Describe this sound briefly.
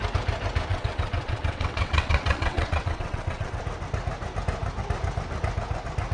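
1943 John Deere B's two-cylinder engine running with an even putt-putt beat, freshly started after sitting about eight months.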